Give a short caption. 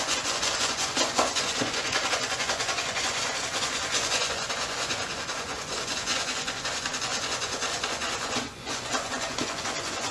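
Badger-hair shaving brush scrubbing lather onto a stubbled face.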